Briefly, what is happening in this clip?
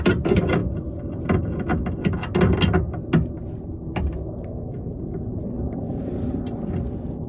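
Tongue-and-groove pliers tightening a brass flare nut on a copper LP gas line: irregular metallic clicks and scrapes as the jaws grip and turn the fitting, over a steady low rumble.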